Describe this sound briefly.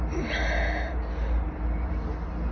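A man breathing heavily and sighing, out of breath.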